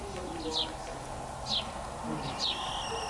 Burland Croft Trail, Trondra, Shetland, UK - Rooster on the Burland Croft Trail
This is a recording of the rooster that lives on the Burland Croft Trail; an amazing place run by Tommy and Mary Isbister. Tommy and Mary have been in Trondra since 1976, working and developing their crofts in a traditional way. Their main aim is to maintain native Shetland breeds of animals, poultry and crops, and to work with these animals and the environment in the tried-and-tested way that kept countless generations of Shetlanders alive in the past. The Burland Croft Trail is open all summer, and Mary and Tommy were incredibly helpful when I visited them, showing me around and introducing me to all their animals and also showing me some of the amazing knitwear produced by both Mary, Tommy and Mary's mothers, and their daughter, showing three generations of knitting and textile skill.
Shetland Islands, UK, 5 August 2013, 16:16